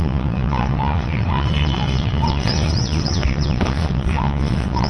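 Birds chirping: many quick, falling chirps over a lower call repeated about twice a second, with a steady low rumble underneath. Two sharp clicks come about halfway through.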